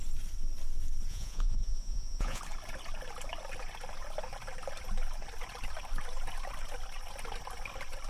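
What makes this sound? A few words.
stream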